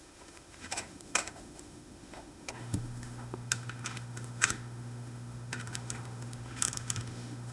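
Scattered light clicks and taps from hands working on a reassembled electric motor's end bell and shaft. A steady low hum sets in about two and a half seconds in.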